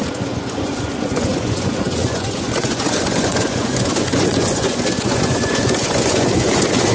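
Wind buffeting the microphone of a mobile phone hanging high under a flying kite, an irregular low rushing that grows louder toward the end.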